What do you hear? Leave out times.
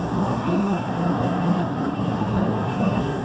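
NJ Transit multilevel push-pull train with an ALP-46 electric locomotive at the platform: a steady hum and whir with a low drone, and a faint high beep repeating at regular short intervals.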